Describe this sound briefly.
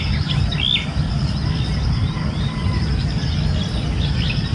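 Outdoor pasture ambience: scattered short bird chirps over a steady high insect drone, with a low steady rumble underneath.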